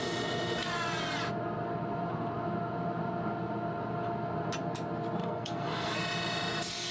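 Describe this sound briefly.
Wood lathe running with a steady motor hum while a chisel cuts the spinning wooden pen barrel.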